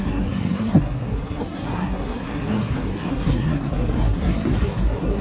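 Sport-fishing boat's engine running steadily, mixed with wind noise on the microphone, with one sharp click about a second in.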